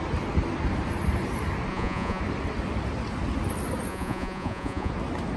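Steady city street noise of road traffic, with a couple of brief bumps about a second or two in.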